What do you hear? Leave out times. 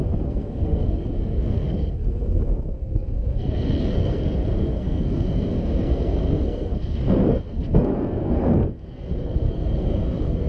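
Wind from paraglider flight buffeting the microphone: a loud, gusty rush.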